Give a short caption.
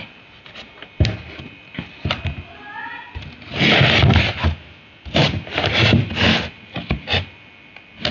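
Hands handling and turning over a taped cardboard shipping box.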